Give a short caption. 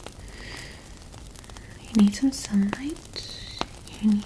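A woman whispering softly in short, broken phrases, with brief murmured syllables and light clicks scattered between them.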